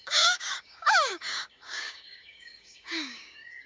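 A woman's voice making a series of short, breathy gasps and grunts of effort. A few of them are quick cries that fall sharply in pitch.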